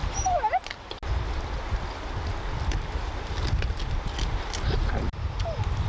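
A short, high animal call that falls and then rises in pitch about half a second in, with a fainter call near the end, over a steady low rumble and small clicks.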